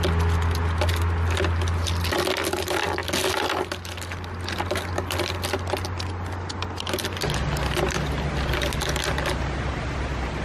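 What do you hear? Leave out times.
Plastic disposable lighters clicking and clattering against each other as they are set down on a firecracker mat.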